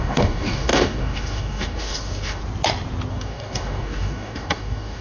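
A fastpitch softball pitch smacking into a catcher's mitt, a sharp pop about a second in, then a few lighter clicks over a steady low rumble.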